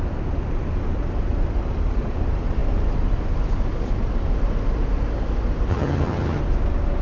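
Steady rumble of city road traffic: cars and heavier vehicles passing, with a few faint ticks a little past the middle.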